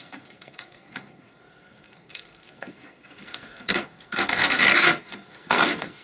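Pliers gripping and working at the wooden stem of an old canoe, metal scraping on wood: a few small clicks, then three loud rasping scrapes in the second half, the middle one lasting about a second.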